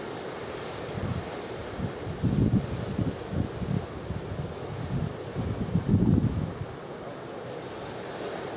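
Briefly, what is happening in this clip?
Small waves washing among seaweed-covered shore rocks, a steady rushing wash.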